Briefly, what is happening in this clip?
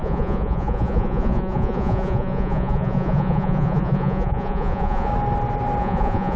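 2009 Corvette ZR1's supercharged LS9 V8 driving the car on the road, heard from inside the cabin with tyre and road noise.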